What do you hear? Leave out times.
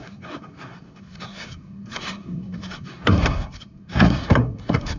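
Plastic wheel-well liner being handled and pressed into place over its mounting pegs: rubbing and scraping with a run of sharp knocks and clicks.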